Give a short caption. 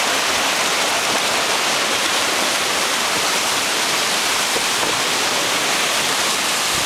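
Whitewater rapids rushing and splashing close by, heard from a raft running through them: a steady, unbroken rush of water.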